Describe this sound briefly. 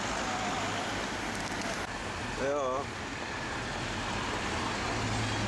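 Street traffic noise, a steady hum of road vehicles.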